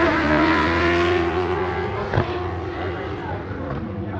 Unit 3 Within Snetterton Circuit, W Harling Rd, Norwich, United Kingdom - British Superbikes 2006 ... superbikes qualifying ...
british superbikes 2006 ... superbikes qualifying ... one point stereo mic to mini disk ...